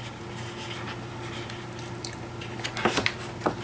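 Sheets of 12-by-12 scrapbook paper being handled and turned over, with a few short paper rustles and taps about three seconds in, over a faint steady hum.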